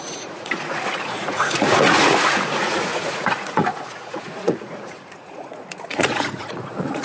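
Water splashing and sloshing against a small inflatable boat, swelling into a louder rush of splashing about one and a half seconds in, with a few short knocks of gear against the boat.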